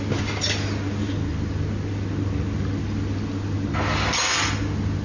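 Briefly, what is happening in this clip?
Titanium alcohol burner and folding titanium stove frame clinking and knocking against each other and the metal tabletop as they are handled and fitted together.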